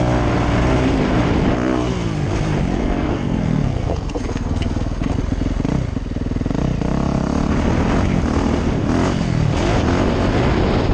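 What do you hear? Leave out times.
Yamaha YZ450F dirt bike's 450 cc four-stroke single-cylinder engine being ridden hard, revving up and falling off over and over as the throttle is opened and closed through the turns and rises.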